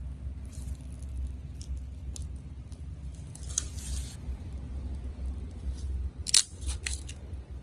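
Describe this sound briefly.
Dry twigs and leaves snapping and crackling at a small campfire as sticks are handled and fed in.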